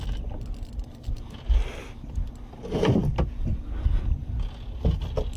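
Handling noise on a small fishing boat while a hooked fish is brought to the landing net: knocks and scrapes of gear against the boat with wind rumbling on the microphone, a sharp thump about one and a half seconds in and a louder rush of noise about three seconds in.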